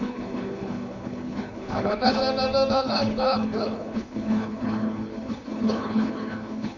Prague, Czech Republic - the gipsy on stairs to heaven
older man playing on guitar and sing
Praha, Czech Republic, 1 June 2015